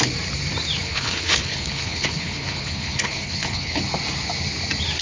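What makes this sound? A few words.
building work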